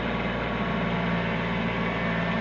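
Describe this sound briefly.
Toro Dingo compact tracked utility loader's engine running steadily as the machine is driven with a bucket of gravel.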